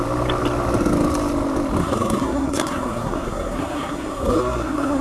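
Dual-sport motorcycle engine running at low trail speed, its pitch dipping and picking up again a few times with the throttle, with a few light clicks.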